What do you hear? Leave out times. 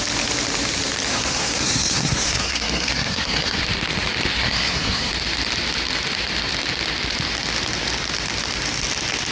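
Rain falling steadily.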